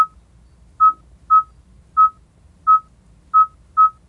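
Kia UVO infotainment touchscreen giving a short key-press beep for each letter tapped on its on-screen keyboard: about seven identical single-pitch beeps at an uneven typing pace.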